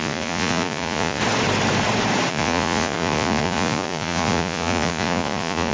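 Steady rushing noise with an uneven low buffeting, typical of wind on the microphone, mixed with the splashing of small plaza fountains.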